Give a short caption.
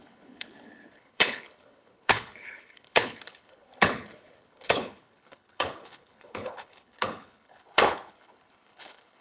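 A knife chopping raw goose pieces on a wooden chopping block, with sharp, irregular strikes.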